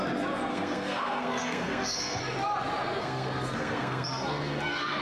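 Dodgeballs bouncing and striking the hardwood gym floor and walls, with players' voices calling out, echoing in a large gymnasium.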